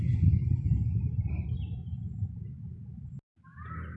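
A low rumble that fades away over the first three seconds, cut by a brief dropout, then a few short bird chirps near the end.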